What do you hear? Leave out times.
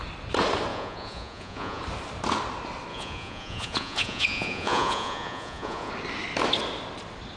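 Tennis rally on a hard court.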